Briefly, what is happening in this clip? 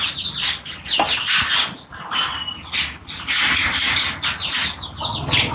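Small birds chirping: faint, repeated short, high-pitched chirps.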